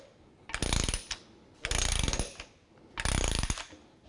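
Ratchet head of a torque wrench clicking in three quick bursts, each about half a second of rapid ticks, as it is swung back between pulls while running down connecting-rod cap bolts being tightened to 30 Nm.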